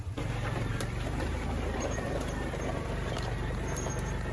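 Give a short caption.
Kawasaki utility vehicle's engine putting evenly at idle.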